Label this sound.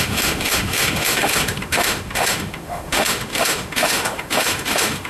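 tapping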